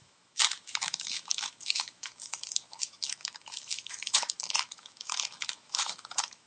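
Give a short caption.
Foil trading-card booster pack wrapper crinkling and crackling as it is opened by hand.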